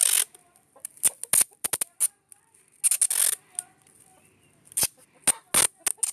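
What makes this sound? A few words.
adhesive tape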